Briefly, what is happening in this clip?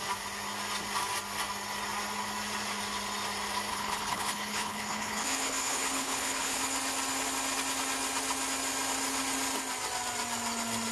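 Countertop blender with a glass jar running steadily, grinding fresh mint, green chillies, garlic and cumin into a chutney.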